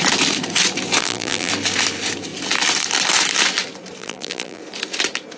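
Small plastic zip bags of diamond painting drills crinkling as they are handled and shuffled, a rapid crackly rustle that thins out after about four seconds.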